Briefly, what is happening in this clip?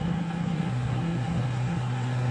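A small sailing boat's outboard motor running steadily at a constant speed while motoring.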